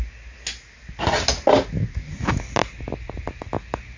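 Handling noise: a brief rustle about a second in, then a couple of sharp taps and a run of faint quick clicks.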